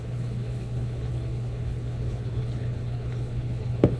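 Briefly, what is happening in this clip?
Steady low hum of kitchen equipment.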